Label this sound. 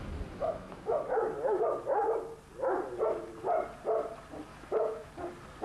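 dog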